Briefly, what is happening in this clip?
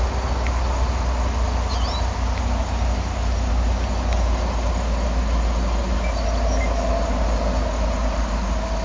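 A steady high insect chirring.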